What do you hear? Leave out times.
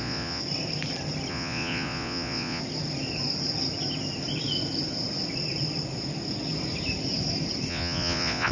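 Steady high-pitched drone of an insect chorus.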